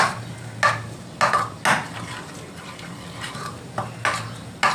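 A metal spoon stirring curd and spice powders in a bowl for a marinade, with about eight sharp, irregular clinks and scrapes of the spoon against the bowl.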